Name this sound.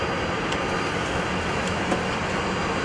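airliner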